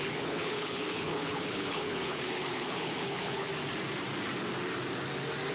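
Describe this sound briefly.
A pack of dirt-track modified race cars' V8 engines running hard around the track, several engine notes overlapping in one loud, steady din.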